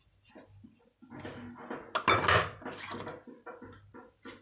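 Hands handling a small spice container over a mixing bowl: light rustling and clatter, with one louder, brief rustling clatter a little over two seconds in.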